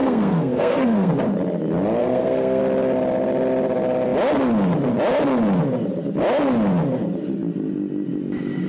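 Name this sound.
motorcycle exhaust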